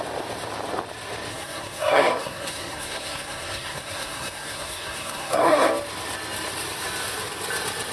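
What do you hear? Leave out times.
Leslie RS-5T five-chime air horn on a Norfolk Southern GE C40-9W locomotive sounding four blasts: three brief ones.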